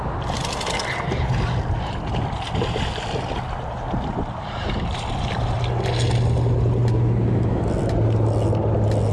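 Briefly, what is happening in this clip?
Hooked ladyfish splashing and thrashing at the surface as it is reeled in against the rocks.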